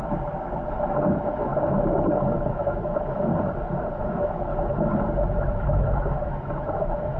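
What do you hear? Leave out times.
Water rushing past the hulls of a Corsair F-24 MKII trimaran sailing fast.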